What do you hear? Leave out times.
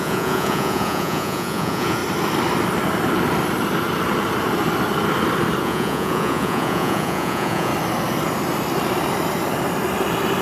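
Grill Blazer Grill Gun propane torch firing a continuous jet of flame onto a steak to sear it: a steady rushing noise of burning gas.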